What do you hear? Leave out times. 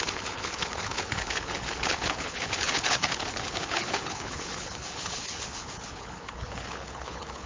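Granular deer mineral pouring from a bag in a stream onto loose soil.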